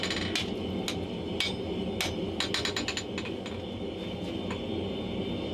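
Hand hammer striking red-hot leaf-spring steel on an anvil, with sharp ringing blows roughly every half second. Runs of quick light taps come near the start and again about two and a half seconds in.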